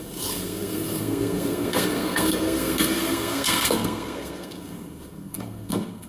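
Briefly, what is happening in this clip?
A metal spatula scraping and knocking against a metal wok as shredded chicken is stirred and tossed, with the food sizzling.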